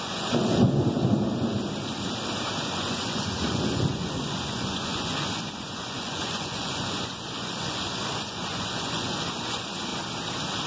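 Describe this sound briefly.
Heavy thunderstorm rain pouring steadily.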